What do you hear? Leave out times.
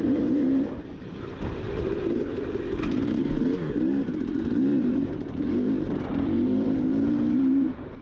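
Enduro dirt bike engine revving up and down without pause as it is ridden over an off-road trail.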